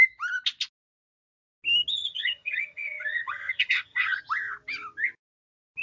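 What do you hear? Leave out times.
Juvenile white-rumped shama singing: four quick phrases of sliding whistled and chattering notes, with short pauses between them.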